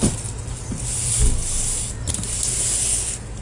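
A parcel being handled: rustling of its packaging with a few light knocks and a soft thump about one and a half seconds in.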